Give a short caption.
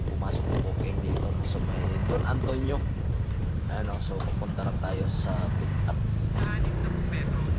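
Steady low rumble of a motorcycle riding at street speed, with wind on the helmet-mounted microphone, and the rider talking over it now and then.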